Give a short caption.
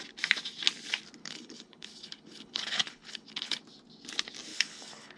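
A sheet of paper rustling and crinkling as hands fold it into a paper airplane and press along the crease, in an irregular string of short, sharp crackles.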